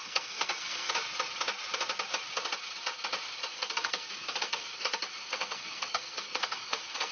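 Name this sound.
car engine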